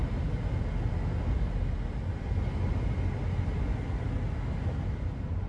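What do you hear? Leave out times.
Steady low rumble of road and wind noise inside a car driving at highway speed.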